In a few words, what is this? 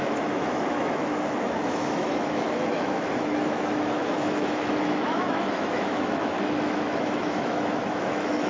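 ambience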